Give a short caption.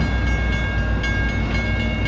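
Diesel freight locomotive's air horn sounding the grade-crossing signal: long, long, short, long.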